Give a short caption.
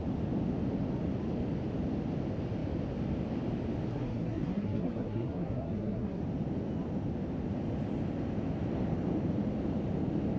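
A steady low rumbling noise with no pitch and no rhythm, unchanging throughout.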